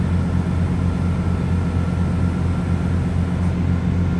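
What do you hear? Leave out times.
Class 165 Networker Turbo diesel multiple unit under power, heard inside the carriage: a steady, loud drone from its underfloor Perkins diesel engine, with a faint high whine.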